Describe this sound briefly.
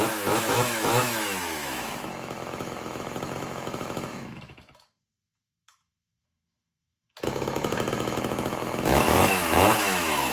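Homelite Super XL Automatic two-stroke chainsaw running and being revved up and down again and again with the throttle.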